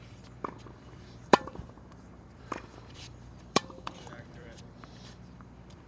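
Tennis balls struck with a racket on forehand volleys: a few sharp pops, two of them loud and a couple of seconds apart, with fainter knocks between them.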